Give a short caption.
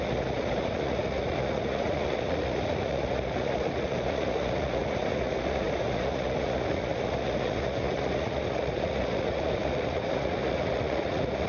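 Apollo Jet Star microlight trike in cruising flight: the engine and propeller drone steadily without change, mixed with wind noise on the outside-mounted camera.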